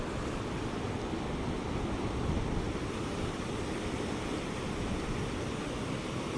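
Steady rushing of river water spilling over a low dam and through its outflow.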